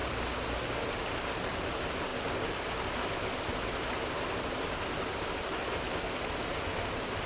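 Creek water rushing steadily, an even, unbroken noise.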